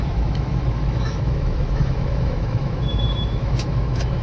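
Mahindra Bolero driving in traffic, heard from inside the cabin as a steady engine drone and road noise. Two short clicks come near the end.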